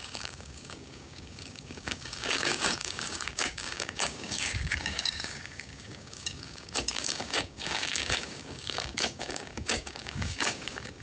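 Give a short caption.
Thin plastic wrapper crinkling and tearing as a packet of soft clay is peeled open.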